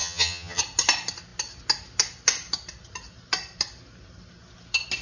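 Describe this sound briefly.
Cooking utensils clattering, tapping and scraping against a non-stick frying pan as glass noodles are stirred and tossed with sauce.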